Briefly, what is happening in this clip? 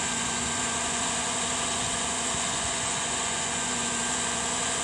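2014 International WorkStar 7400 grapple truck's diesel engine running steadily while the hydraulic grapple loader is worked.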